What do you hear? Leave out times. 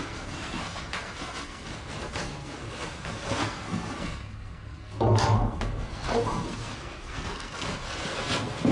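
Black plastic trash bag rustling and crackling as it is hooked with a reach pole and hauled up inside a steel dumpster.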